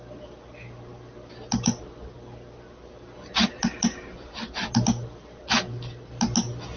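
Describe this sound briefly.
Computer mouse button clicks, about seven at irregular intervals, most heard as a quick pair of clicks.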